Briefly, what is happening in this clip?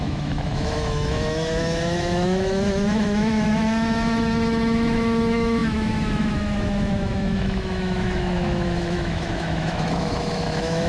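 Onboard sound of a 65cc two-stroke youth flat track motorcycle racing.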